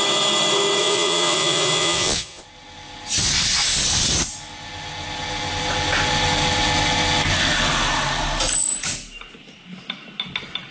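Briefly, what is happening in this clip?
Mill-drill spindle running steadily, cutting graduation lines into an aluminium ring with a small end mill.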